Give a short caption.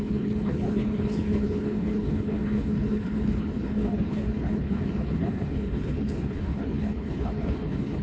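Steady hum inside an Airbus A350-1000 cabin on the ground, with a constant low drone under it. Indistinct passenger chatter sits beneath the hum.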